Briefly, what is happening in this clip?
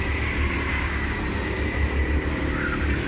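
Go-kart engines running on the track, heard from a distance as a steady drone over a low rumble.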